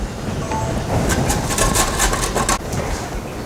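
A carrot being grated on a metal box grater: a quick run of faint scraping strokes, about five a second, that stops a little before three seconds in.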